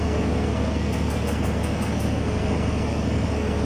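Steady low machine hum, like a fan or air cooler. A little over half a second in comes a quick run of about seven short, high lip-kissing squeaks, made to call a pet bulbul perched on a finger.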